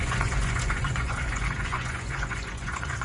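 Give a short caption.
Flour-coated chicken pieces sizzling and crackling as they deep-fry in hot oil, the sound slowly fading.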